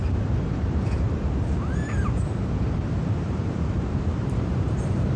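A single short rising-then-falling call from a long-tailed macaque about two seconds in, over a steady low rumble of background noise.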